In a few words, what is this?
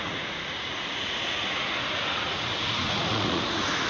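rain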